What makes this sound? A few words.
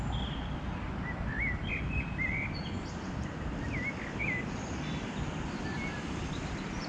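bird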